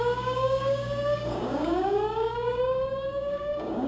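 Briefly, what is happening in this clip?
Simplex voice evacuation system's whoop tone from the ceiling speakers, sounding the fire evacuation signal between voice messages.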